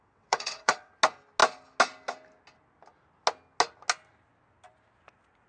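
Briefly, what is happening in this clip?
Metal-on-metal tapping: lineman's pliers used as a hammer on the butt of a flathead screwdriver, driving a conduit lock nut tight inside a metal disconnect box. Sharp ringing clinks come in irregular bunches.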